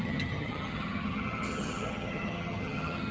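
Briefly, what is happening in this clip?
LiuGong wheel loader's diesel engine revving up and working hard as it handles a bucket of crushed stone beside a tipper.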